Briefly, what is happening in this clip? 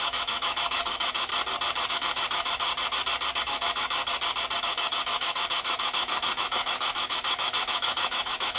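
Spirit box (a radio rapidly sweeping through stations) giving out a steady hiss of static, with a few brief dropouts.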